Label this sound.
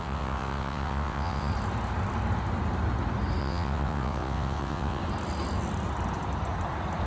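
motor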